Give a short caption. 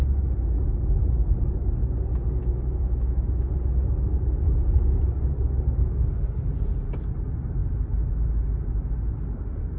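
Steady low rumble of a car's engine and tyres on the road, heard from inside the cabin while driving.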